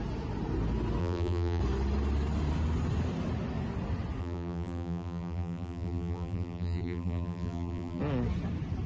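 Busy road traffic with a steady din. A vehicle passing close makes a deep rumble that is loudest between about a half and three and a half seconds in.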